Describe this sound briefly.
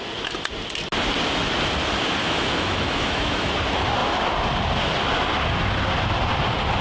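Steady rushing of river water.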